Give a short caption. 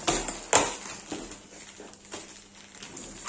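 Rustling and scattered sharp clicks and knocks of a cardboard parcel being unwrapped and handled.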